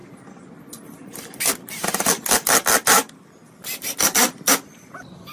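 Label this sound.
bird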